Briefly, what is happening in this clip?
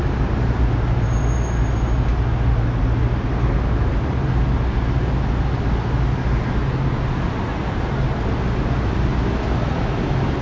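Steady road traffic noise from a busy multi-lane road, with a low steady hum underneath.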